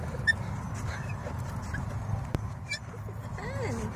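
A wheelbarrow rolling over a bumpy dirt path with a steady low rumble and a sharp knock about half a second in. Near the end a baby gives a short babbling call that rises and falls.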